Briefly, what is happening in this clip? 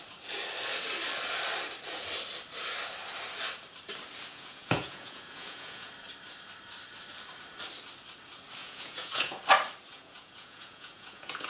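Close-up handling of foam board.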